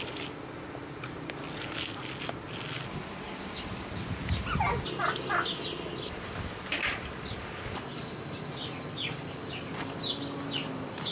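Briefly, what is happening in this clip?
Hands squishing and kneading minced kofta mixture in a bowl, with scattered sharp clicks and knocks, over a steady drone of insects.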